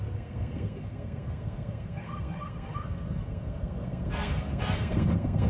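Low rumble of slow-moving pickup trucks in a parade, with a few brief voices in the middle and two short loud bursts of sound about four and a half and five seconds in.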